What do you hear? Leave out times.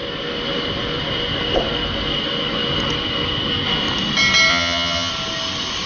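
Band sawmill running.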